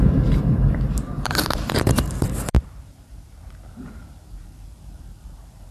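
Rustling and several sharp clicks as a clip-on lavalier microphone is handled and its plug pushed into a phone. The sound then cuts off suddenly just before halfway, leaving near silence as the phone switches over to the external microphone.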